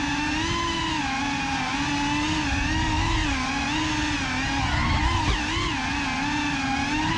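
GEPRC Cinelog 35 cinewhoop drone in flight: its four brushless motors and ducted propellers make a steady, loud whine whose pitch wavers up and down as the throttle changes. It is heard up close from the camera mounted on the drone.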